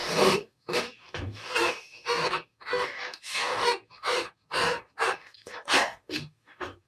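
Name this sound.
carving chisel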